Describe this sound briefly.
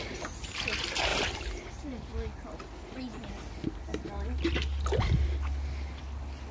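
Slime Baff water splashing and sloshing in a few short bursts, with faint voices behind.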